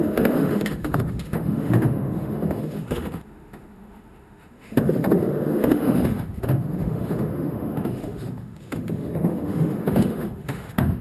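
Skateboard wheels rolling back and forth across a mini halfpipe, a rumble that swells and fades with each pass, with sharp clacks from the board and trucks. The rolling stops briefly about three and a half seconds in, then resumes for two more runs.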